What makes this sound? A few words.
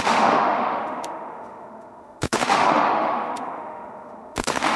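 pistol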